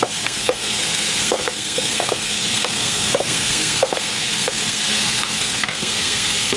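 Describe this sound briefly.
Diced zucchini sizzling as it lands in a skillet of hot oil and onion, with a steady frying hiss.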